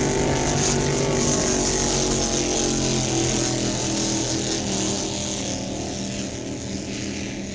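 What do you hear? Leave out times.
Offshore racing powerboats' engines running flat out, several engines droning together over a hiss of wind and water.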